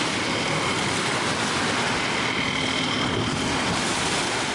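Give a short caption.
Small waves washing in and breaking on a pebble beach, with gusts of wind on the microphone.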